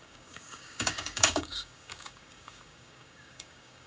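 Typing on a computer keyboard: a quick run of keystrokes about a second in, then a few scattered single taps.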